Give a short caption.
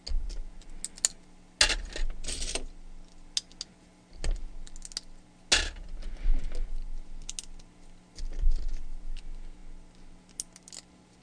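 Plastic Lego pieces (white plates with bar and clip parts) clicking and clattering as they are handled, snapped together and picked out of a loose pile on a table.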